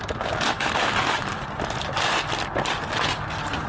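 Christmas wrapping paper being torn and crumpled off a gift: a continuous run of crackling rips and crinkles.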